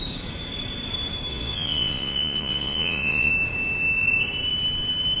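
Violin playing a slow line of very high held notes, each held for about a second or more, stepping down in pitch three times and then rising once about four and a half seconds in.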